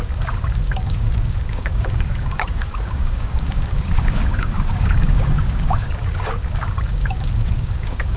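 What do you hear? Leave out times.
Water splashing and lapping against a moving boat's hull in small irregular crackles, over a steady low rumble of wind and water on the microphone.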